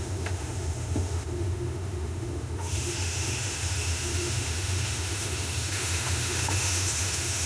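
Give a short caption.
Chopped onions and tomatoes frying in oil in a pan, a steady sizzle over a constant low hum.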